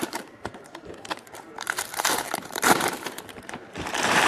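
Empty foil trading-card pack wrappers crinkling and crackling as hands push and scrunch them together, in several irregular bursts with sharp clicks, the longest and loudest near the end.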